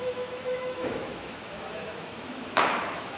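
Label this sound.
knife chopping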